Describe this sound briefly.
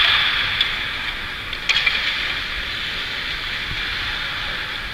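Ice hockey practice on the rink.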